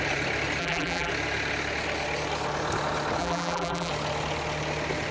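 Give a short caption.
Farm tractor engine running steadily at low speed, a low, even drone with no changes in pitch.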